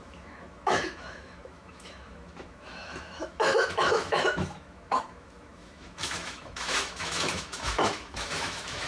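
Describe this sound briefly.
A girl with a cold coughing: a few short coughs.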